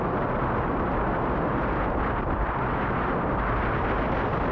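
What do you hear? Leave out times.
Loud, steady wind noise buffeting the microphone while riding a bicycle.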